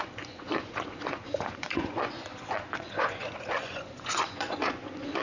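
Close-miked chewing of chewy grilled intestines: wet mouth clicks and smacks at a steady rhythm of about three a second.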